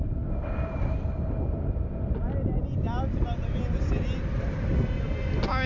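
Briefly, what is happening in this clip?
Electric skateboard motors whining at a steady pitch while cruising, over a low rumble of wheels rolling on concrete.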